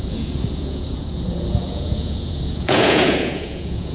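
A loaded Olympic barbell being jerked overhead: one sudden sharp clatter of bar, plates and feet on the lifting platform about three seconds in, dying away over about a second.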